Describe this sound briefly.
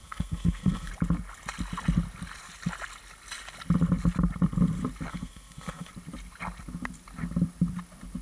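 Muffled water sloshing and knocking against an action camera's waterproof case as it is moved through a shallow tide pool, in three uneven bouts of rapid knocks.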